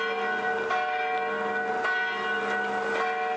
Staré Mesto, Slovenská republika - The Bells of Blumental church